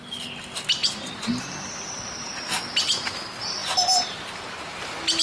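Small sharp clicks and taps of a screwdriver and tiny screws as a laptop speaker is unscrewed, scattered irregularly and loudest around the middle and near the end. A faint high thin tone drifts slightly downward through the middle.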